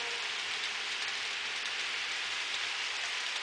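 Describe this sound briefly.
Model freight train rolling along the layout's track: a steady hiss of wheels on rail that fades as the last cars move off.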